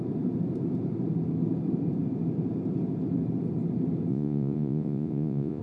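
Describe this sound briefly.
Steady jet airliner cabin noise on descent: engine and airflow noise heard from inside the cabin, mostly low and even, with a faint steady hum above it.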